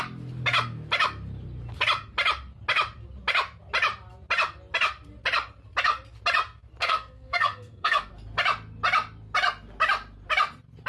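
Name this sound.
junglefowl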